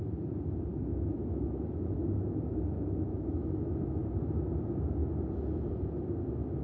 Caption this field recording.
Über uns rollen die Strassenbahnen. Eine Kinderschar kommt vorbei. 1987